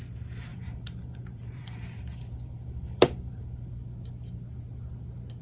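A few faint clicks and one sharp tick about two and a half seconds in, from a glass oil dropper being handled at a cassette deck capstan motor's brass bushing during oiling, over a steady low hum.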